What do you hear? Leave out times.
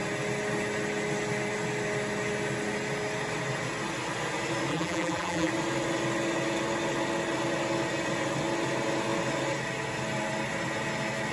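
Cuisinart countertop blender running steadily, blending a fruit smoothie of berries, mango, banana and orange juice.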